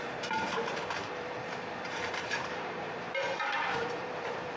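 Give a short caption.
Several metallic clanks and knocks as a large pressed metal pressure-cooker body is pulled out from under a hydraulic press and handled, over a steady machine hum.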